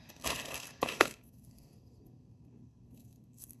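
A pile of costume jewelry shifting and rattling in a tray as a hand rummages through it, with one sharp click about a second in.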